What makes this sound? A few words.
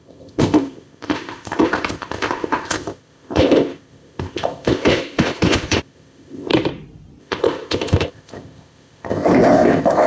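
plastic box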